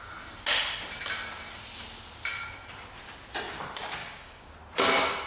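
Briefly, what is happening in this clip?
Metal hand tools and hardware clinking and knocking: a few separate sharp strikes with short ringing.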